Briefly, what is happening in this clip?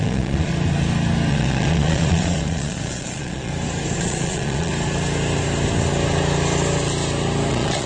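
Small engine of a homemade walk-behind brush mower running steadily.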